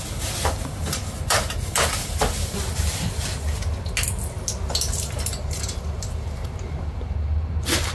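Scattered light taps and clicks, about half a dozen spread irregularly, over a faint low rumble.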